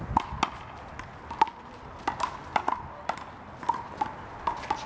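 Rubber handball being slapped by players' hands and rebounding off a concrete wall and the court's pavement during a rally: a rapid, irregular series of sharp slaps.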